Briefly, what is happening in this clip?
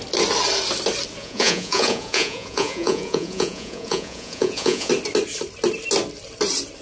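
Long metal ladle stirring thick masala gravy as it cooks in a steel pot, scraping and clinking against the pot in many quick, irregular strokes, over a light sizzle from the gravy.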